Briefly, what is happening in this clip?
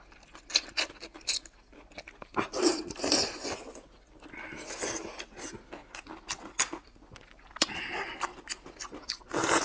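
Close-miked eating sounds.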